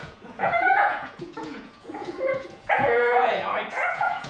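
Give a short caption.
Bull terrier making a weird noise while tugging on a leash in play: a string of short, high-pitched calls that bend up and down in pitch.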